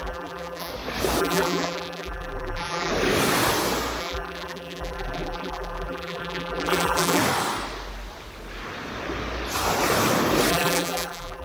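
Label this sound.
waves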